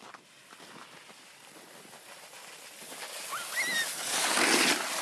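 A sled sliding and scraping over icy, packed snow, growing louder as it comes downhill and loudest as it passes close, about four to five seconds in. A brief high squeal rises and falls just before the loudest part.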